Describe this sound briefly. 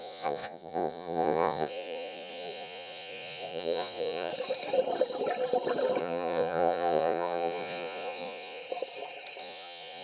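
Scuba diver's exhaled bubbles gurgling out of the regulator underwater.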